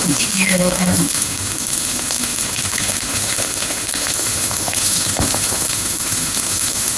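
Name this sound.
frying food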